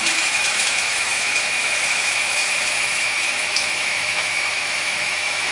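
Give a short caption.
Sour-cream pancake batter sizzling faintly and steadily in a hot buttered stainless-steel frying pan as the pan is tilted to spread it.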